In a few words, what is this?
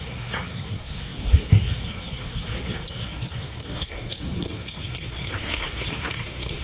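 cricket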